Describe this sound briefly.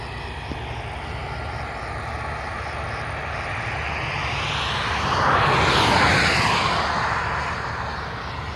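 Distant New Holland CX740 combine harvesters running at work, a steady low drone.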